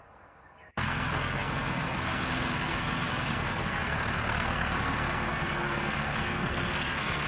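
Farm tractor engine running steadily, starting abruptly about half a second in after a quiet opening.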